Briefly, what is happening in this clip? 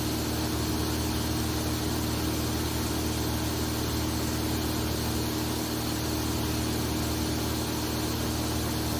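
Zlín 42 light aircraft's piston engine and propeller running at a steady, unchanging drone in flight.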